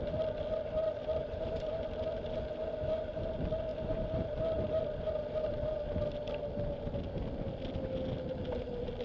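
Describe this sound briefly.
Cyclocross bike ridden at speed: a steady tyre hum with wind rushing over the camera.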